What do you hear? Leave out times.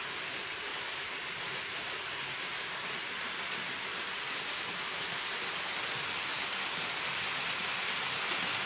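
HO-scale model train running over the layout's track.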